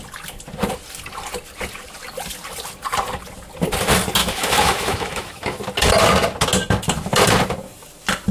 doing the dishes
Hand-washing the dishes in a stainless-steel sink
Recorded with zoom H4N . Unprocessed